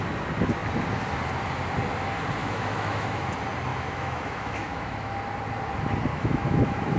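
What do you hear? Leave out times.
Double-decker tour bus driving through city traffic, heard from its open upper deck: a steady engine and road rumble with a thin whine.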